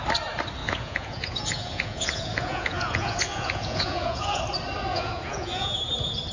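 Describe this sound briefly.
Basketball bouncing and being dribbled on a hardwood court.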